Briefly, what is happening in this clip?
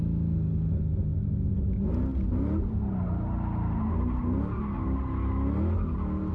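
LS-swapped V8 engine of a Mazda Miata NB heard from inside the cabin.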